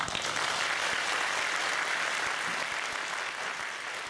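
Audience applauding, starting suddenly at once and slowly fading away.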